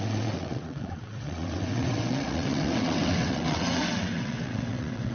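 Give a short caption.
Off-road jeep's engine revving hard under load, its pitch rising and falling in several surges as it works the vehicle up out of a muddy stream crossing.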